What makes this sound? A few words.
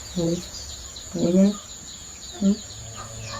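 birds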